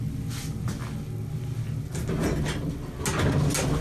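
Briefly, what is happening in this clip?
A 1970s US hydraulic elevator with a low steady hum.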